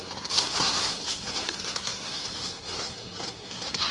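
Interlocking bricks being handled and set dry on a wall: gritty scraping of brick against brick with a few light knocks, loudest about half a second in and again near the end.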